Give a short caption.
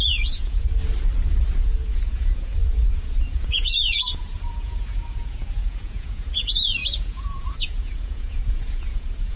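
Lesser whistling ducks calling.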